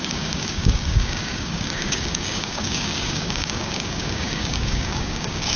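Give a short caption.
Bacon sizzling in a frying pan on a camping stove: a steady hiss with scattered small pops and crackles.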